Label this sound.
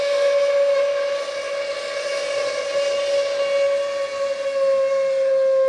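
steam locomotive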